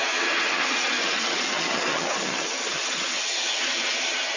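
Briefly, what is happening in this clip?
Four-engine Airbus A380 on final approach passing low overhead with its gear down.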